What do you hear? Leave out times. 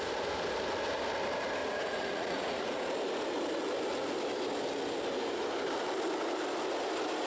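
Freight train of tank wagons, hauled by an ET22 electric locomotive, rolling past on the rails.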